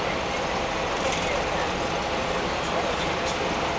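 Steady engine and road noise heard inside the cabin of a moving bus.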